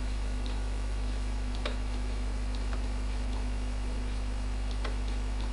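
Steady electrical mains hum with a few sharp computer mouse clicks, spaced a second or two apart, as vertices are clicked and selected.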